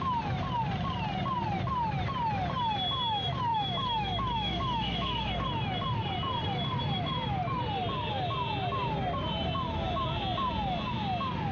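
Ambulance siren sounding a fast, repeating falling wail, about two sweeps a second. A steady low rumble of traffic runs beneath it.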